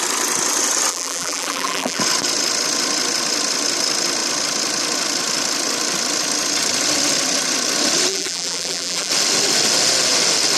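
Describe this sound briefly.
Volvo S60 engine running steadily at idle.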